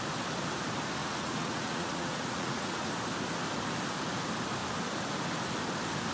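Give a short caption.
Fast, shallow woodland beck rushing and cascading over mossy boulders: a steady, unbroken rush of white water.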